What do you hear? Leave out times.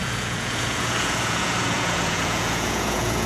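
Heavy diesel trucks with tall exhaust stacks approach and drive past one after another, the engine sound steady and low, building as they near and fading as they move off.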